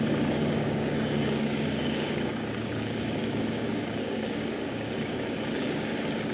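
Helicopter hovering: steady engine and rotor noise with a low, even hum.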